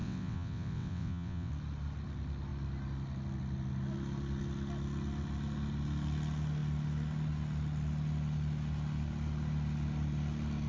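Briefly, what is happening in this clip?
A 5500 lb Limited class pulling tractor's engine running hard under load as it drags a weight-transfer sled down the track.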